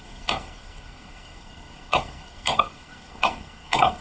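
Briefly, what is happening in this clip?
Computer mouse clicking: about ten faint, sharp clicks at irregular intervals, some in quick pairs, each a dab of the clone brush.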